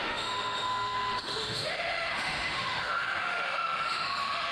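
Indoor volleyball rally in a large gymnasium. Sneakers squeak on the hardwood court, a ball is struck sharply about a second in, and players and spectators call out.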